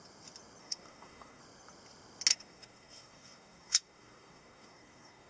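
Folding lockback pocket knife being unlocked and folded shut: a few light metallic clicks, then a sharper snap about three and a half seconds in as the blade closes into the handle.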